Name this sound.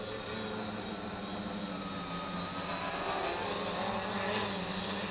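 quadcopter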